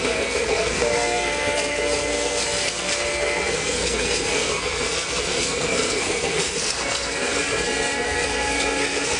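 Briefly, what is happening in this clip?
Model diesel passenger train running over the track with a steady rushing noise, its diesel horn sounding in long blasts, about three of them.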